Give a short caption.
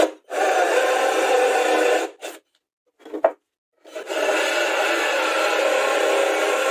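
A small trim router runs with a steady high whine.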